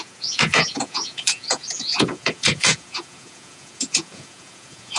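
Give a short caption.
Irregular computer mouse clicks and keyboard taps, a few of them sharper and louder than the rest, with clusters of faint, high bird chirps in between.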